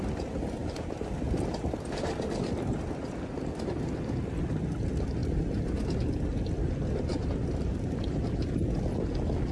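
Pickup truck rolling slowly over a rocky dirt trail: a steady low rumble of engine and tyres on gravel, with wind buffeting the microphone and scattered small knocks and rattles.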